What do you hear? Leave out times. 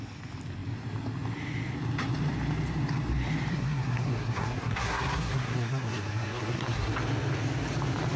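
A 2021 Toyota Tacoma TRD Off-Road's V6 engine running at a low crawl close by, with tyres crunching over loose rock.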